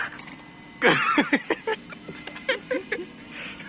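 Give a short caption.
A person's short wordless vocal sounds.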